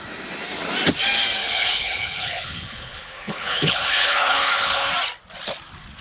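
Electric RC car's motor whining under throttle, its pitch climbing about three and a half seconds in and then holding before it cuts off suddenly. Two sharp knocks, one a little over half a second in and one about three and a half seconds in.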